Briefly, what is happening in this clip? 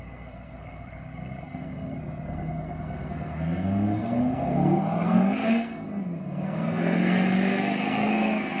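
Ford pickup truck's engine revving under load as it pulls a stuck boat up a muddy bank by chain.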